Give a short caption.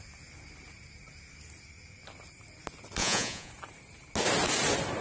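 Roman candles firing.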